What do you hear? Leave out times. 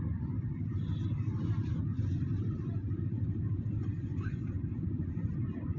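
Steady low rumble of road and engine noise heard inside a moving car's cabin, cruising along a highway.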